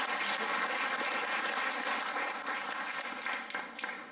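Audience applauding, fading near the end into a few scattered claps.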